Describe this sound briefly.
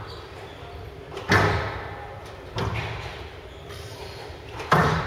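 Squash rally.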